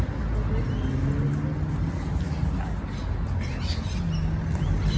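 Outdoor ambience: a low steady hum with a few faint, short bird chirps.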